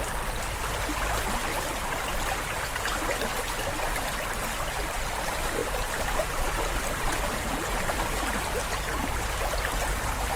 Among the trees along the gently flowing Caol stream behind the Russagh Mill Hostel, Skibbereen.
Recorded onto a Zoom H5 with an Audio Technica AT2022 on a Joby Gorillapod wrapped around a tree.